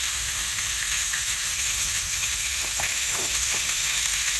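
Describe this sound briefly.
Garlic and spring onion frying in a wok, stirred with a wooden spatula that clicks and scrapes against the pan.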